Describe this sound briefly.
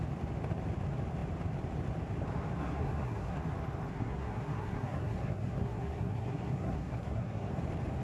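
Car driving at highway speed, heard from inside the cabin: a steady, low rumble of road and engine noise.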